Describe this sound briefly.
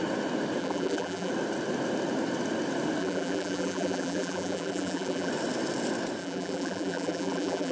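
Peach mango hand pies deep-frying in hot oil with a steady sizzle.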